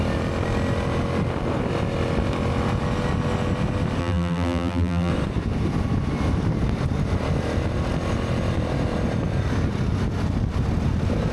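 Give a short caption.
ATV engine running under way on a gravel trail, its note rising and falling several times as the throttle is worked, over a low rumble.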